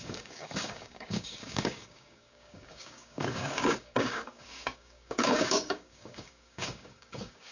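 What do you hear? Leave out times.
Kitchen clatter: dishes and cans knocked and set down on a counter, a scatter of sharp knocks with short bursts of rattling.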